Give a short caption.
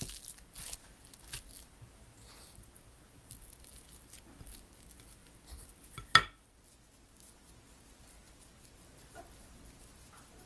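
Crumbly red bean filling with chopped jujubes and nuts being mixed in a glass bowl by hand and with a wooden spoon: a dense run of squishing and scraping, with a few sharp knocks of the spoon against the glass.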